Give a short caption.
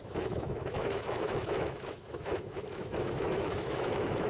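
Wind buffeting the microphone, rising and falling in gusts, over the running noise of a Flexity tram moving along the street track and passing road traffic.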